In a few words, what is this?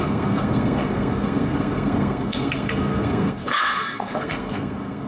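dog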